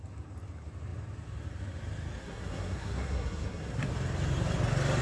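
A motor vehicle's engine running and drawing nearer, growing steadily louder.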